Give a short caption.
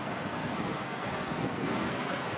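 Rough, choppy river water rushing and splashing, with wind buffeting the microphone.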